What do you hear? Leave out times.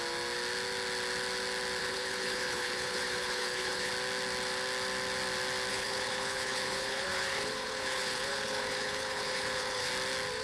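FPV drone's electric motors and propellers whining loudly, heard from the camera on the drone itself. Several close tones rise and fall in pitch together as the throttle changes.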